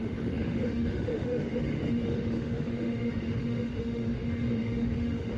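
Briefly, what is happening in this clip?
A train running on the rails: a steady rumble of wheels on track with a steady low hum from the train, swelling and easing slowly over the half-minute.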